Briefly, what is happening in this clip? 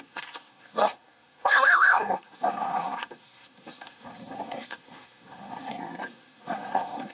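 Pit bull growling in repeated bursts while going at a push lawn mower's wheels, with a few sharp knocks between growls.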